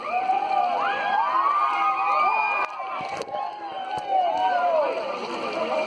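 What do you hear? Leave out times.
Wave-pool water sloshing and splashing around the camera, under many people's overlapping shouts and squeals.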